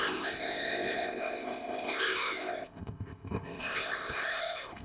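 Pigs squealing loudly while they chase each other in play. There is one long squeal of over two seconds, then a shorter one about three and a half seconds in whose pitch wavers up and down.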